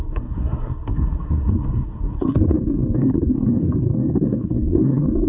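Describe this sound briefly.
Wind buffeting the microphone: a loud, steady low rumble.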